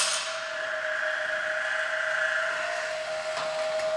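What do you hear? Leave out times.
Woodland Mills automatic bandsaw blade sharpener running with a steady motor whine.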